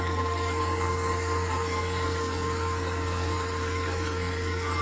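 A steady electrical or machine hum with a few constant whining tones over it.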